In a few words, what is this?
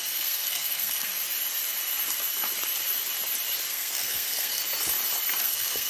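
hiss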